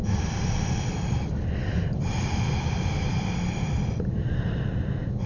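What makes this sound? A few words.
blowing through straw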